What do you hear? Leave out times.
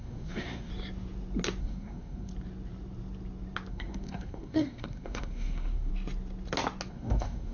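A person drinking from a thin plastic water bottle: mouth and swallowing sounds with scattered crackles and clicks from the plastic.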